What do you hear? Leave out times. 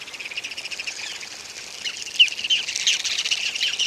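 A mixed flock of shorebirds calling.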